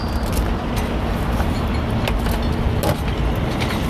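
Hands working tape around a clear plastic hose: a few small clicks and one sharp click about three seconds in, over a steady low rumble with a faint steady hum.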